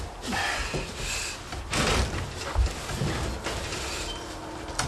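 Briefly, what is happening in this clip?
A length of lumber being knocked and shoved into place in wall framing as a temporary support.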